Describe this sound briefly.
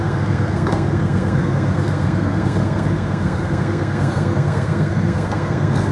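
A steady low mechanical hum.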